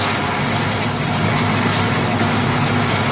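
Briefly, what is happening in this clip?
Belt-driven sugarcane crusher running steadily, its rollers pressing cane stalks for juice. The sound is a loud, even machine noise over a low hum.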